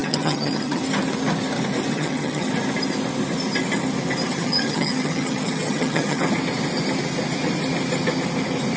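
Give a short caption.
Heavy-equipment diesel engine running steadily.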